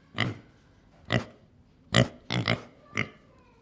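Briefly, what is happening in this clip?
Deer calling.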